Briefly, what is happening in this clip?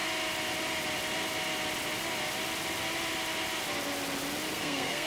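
Brushed-motor micro quadcopter's motors and propellers whining steadily in flight over a constant hiss.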